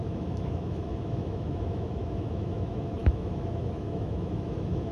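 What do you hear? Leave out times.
Hotel air-conditioning unit running with a steady low drone and a faint hum, heard through a camera sitting on top of the unit.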